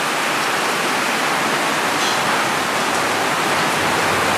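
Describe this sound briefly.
Heavy downpour drumming on sheet-metal roofs and foliage.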